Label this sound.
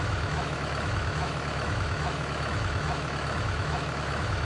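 machine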